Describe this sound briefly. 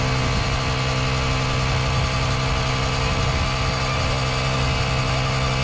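Motorcycle engine running steadily.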